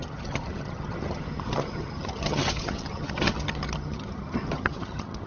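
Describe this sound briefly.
Footsteps crunching over loose stones and gravel, with irregular sharp clicks over a steady low rumble.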